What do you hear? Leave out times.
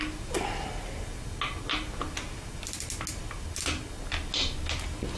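Scattered metallic clicks and ticks of a wrench and socket working on a Subaru EJ257 engine block as the wrist pin access plugs are threaded in and torqued.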